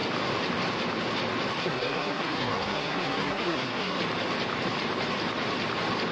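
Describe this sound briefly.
Heidelberg SORMZ two-colour sheetfed offset printing press running, a loud, even mechanical din with a constant whine through it.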